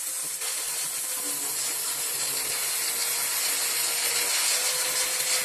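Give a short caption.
Angle grinder with a purple abrasive disc running against bare metal bicycle suspension fork lowers: a steady scouring hiss over a constant motor whine.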